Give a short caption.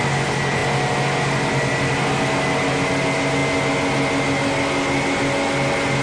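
Automatic tank polishing machine's abrasive belt heads grinding along a metal tank shell: a loud, steady grinding hiss with a high whine over motor hum.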